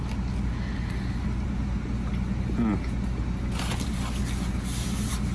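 A man chewing a mouthful of cheesesteak over a steady low background hum, with a short "mm" of approval about three seconds in.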